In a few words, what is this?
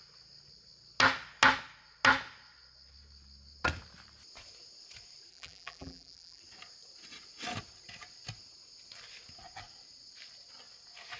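hammer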